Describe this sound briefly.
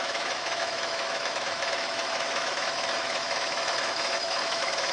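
A Bridgeport milling machine's end mill cuts a slot in an aluminum block by conventional milling: a steady, loud whine with cutting noise.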